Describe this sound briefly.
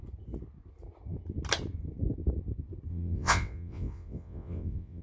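AR-15 short-barrelled rifle with a CMMG .22 LR conversion kit and a Franklin Armory binary trigger, firing in binary mode.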